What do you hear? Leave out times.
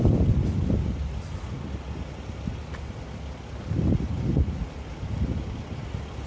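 Gusty wind buffeting the microphone, swelling and easing in irregular gusts.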